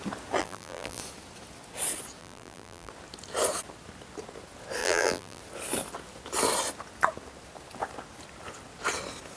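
Spaghetti noodles in cream sauce being slurped in a series of short slurps, each about half a second, with chewing and small clicks between them.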